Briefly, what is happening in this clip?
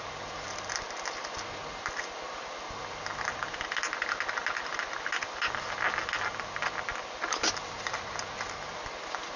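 Small clicks and taps of a screwdriver and wire connectors being worked at the brush terminals on a Henry Micro vacuum cleaner's plastic motor housing.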